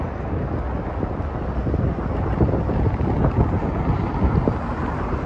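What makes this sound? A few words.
wind noise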